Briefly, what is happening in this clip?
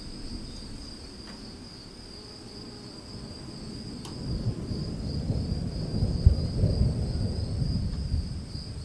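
Steady, pulsing insect chorus.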